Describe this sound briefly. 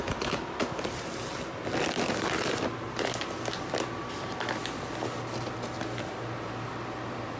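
Clear plastic zippered storage case (IKEA PÄRKLA) being handled and turned over, its thin plastic crinkling in irregular bursts.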